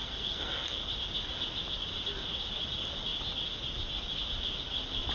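Steady, high-pitched trilling of an insect chorus that runs without a break, with a faint click about half a second in.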